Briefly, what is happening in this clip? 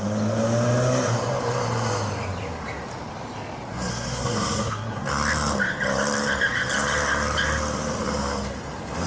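Classic cars driven hard through a cone course on cobbles, engines revving up and down over and over as they accelerate, brake and turn, with tyres squealing at times.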